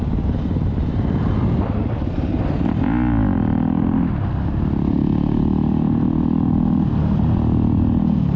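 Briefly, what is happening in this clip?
Four-stroke dirt bike engine (a 2018 Yamaha YZ250F) running under way, its pitch climbing as it revs and dropping back at each gear change, several times over. A quad's engine runs close alongside.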